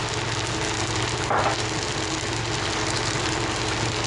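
Steady hiss at a gas stove while a little oil heats in a small steel tempering ladle over the lit burner, with a faint steady hum underneath. One short sharp knock about one and a half seconds in.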